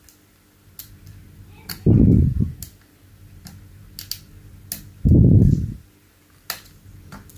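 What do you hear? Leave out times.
Light, scattered metallic clicks of a thin pick working the side pins of an ASSA Ruko Combi Plus high-security cylinder under light tension.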